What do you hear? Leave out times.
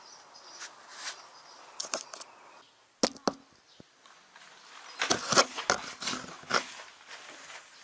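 Irregular clicks, taps and knocks of hands handling a tractor's fuel filler cap and nearby parts after refuelling.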